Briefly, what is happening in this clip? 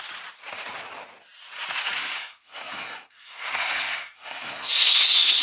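Snake hissing: a string of short hisses.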